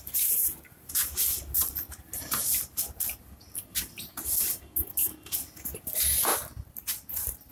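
Irregular scratchy scuffs and rustles of a puppy scrabbling about on a woven floor mat while playing.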